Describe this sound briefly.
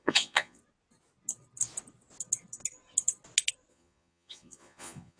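Computer keyboard being typed on.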